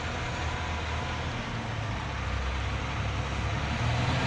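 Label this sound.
tractor engine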